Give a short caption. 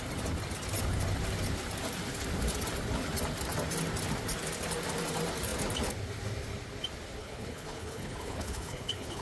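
A vehicle driving: engine drone and road rumble.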